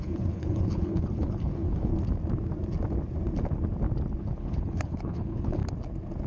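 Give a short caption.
Wind rumbling on the microphone of a camera riding along on a road bike, over road and tyre noise, with scattered sharp clicks and rattles.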